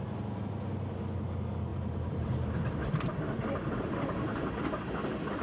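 Floatplane's piston engine running steadily, heard from inside the cabin. About two seconds in, the steady engine tone gives way to a rougher clattering noise with scattered knocks.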